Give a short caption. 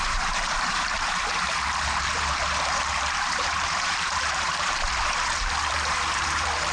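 A steady rushing hiss of outdoor noise.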